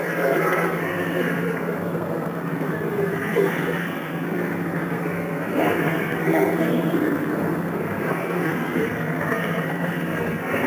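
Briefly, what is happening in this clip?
Indistinct voices under a steady low hum and a dense noisy haze, with no words clear enough to make out.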